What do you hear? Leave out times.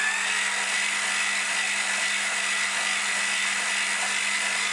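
Mini lathe's 550-watt motor and spindle running under speed control.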